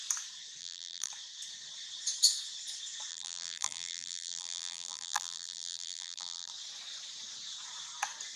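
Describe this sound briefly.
Steady high-pitched chorus of forest insects drones without a break.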